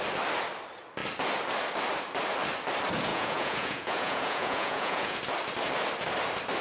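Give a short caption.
A string of firecrackers going off in rapid, dense cracks.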